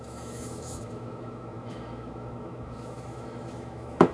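A stainless steel bowl of cut strawberries is set down on a kitchen countertop: a sharp clunk near the end, with a smaller knock just after. Under it runs a steady background hum.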